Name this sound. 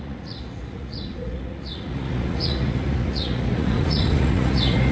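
chirp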